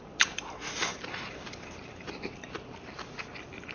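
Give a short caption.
Close-miked chewing: a person biting and chewing grilled pork belly with raw vegetables and kimchi, wet smacking with crunchy bites.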